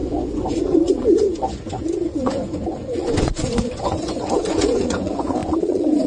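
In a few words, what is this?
pigeon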